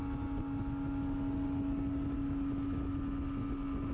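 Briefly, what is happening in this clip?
Boat's outboard motor running steadily at cruising speed, with a rush of wind and water under the hull.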